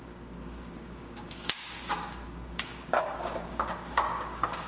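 Flexible plastic cottle strip being worked loose and peeled away from a plaster block on a wheel head: a series of sharp clicks and knocks, with scuffing of plastic against plaster in the second half, over a steady low hum.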